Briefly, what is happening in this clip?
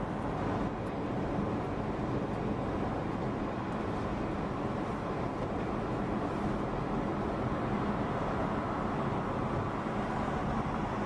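Steady road noise heard from inside a car cruising at highway speed: tyre and wind noise with a low engine hum, unchanging throughout.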